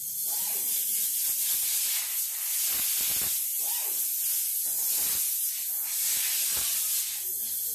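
A loud, steady hiss, like air or spray, runs throughout, with a few dull low knocks in the middle.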